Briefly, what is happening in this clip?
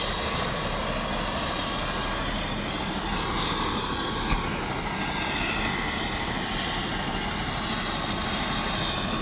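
Helicopter turbine engine and main rotor running steadily on the ground.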